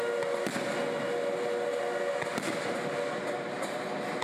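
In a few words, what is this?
train whistle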